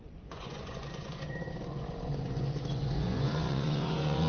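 A motor vehicle's engine revving up, over a hiss, getting louder; its pitch climbs about three seconds in and then holds steady.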